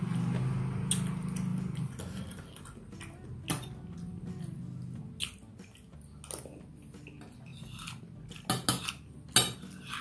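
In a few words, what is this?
spoon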